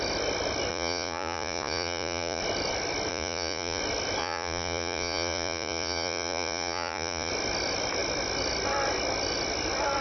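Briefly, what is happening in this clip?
Night chorus of frogs and insects: a steady high insect trilling with a regular quick chirping.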